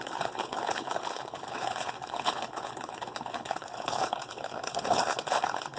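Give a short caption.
Funko Mystery Minis blind-box packaging crinkling and rustling as it is torn open by hand.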